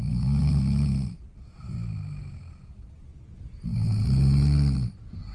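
A dog snoring in its sleep: four long snoring breaths about every second and a half, the first and third the loudest.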